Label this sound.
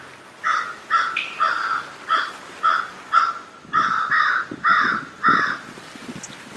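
crow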